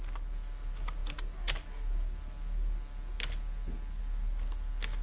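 Computer keyboard typing: scattered, uneven keystrokes as a short name is typed in, two of them louder. A steady low electrical hum runs underneath.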